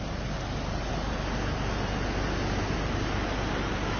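Fast brown floodwater rushing and churning over a road embankment: a continuous, steady noise of moving water.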